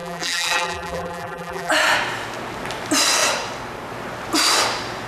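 A woman's hard, forceful exhalations under exertion, one with each sandbag press: four short breaths about a second and a half apart.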